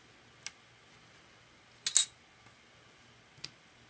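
A few light taps and clicks of hands and tools against a craft work surface while polymer clay is handled, the loudest a quick double tap about two seconds in, with quiet between.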